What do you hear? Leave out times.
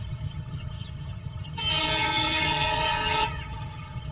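Horn of an approaching train's locomotive, heard from afar.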